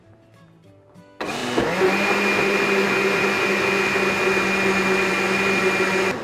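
Countertop blender running, grinding soaked sunflower seeds in water into a plant milk. It starts about a second in, comes up to a steady whine within half a second, and shuts off shortly before the end.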